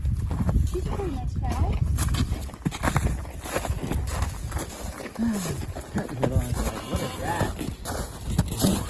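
Cattle and people moving about a pen on packed snow and hay: scattered hoof and footstep knocks, with short pitched sounds now and then.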